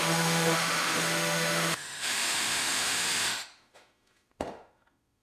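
Power drill boring into hardwood with a counterbore-type bit: the motor runs steadily, breaks off about two seconds in, runs again for over a second and stops. A single short knock follows.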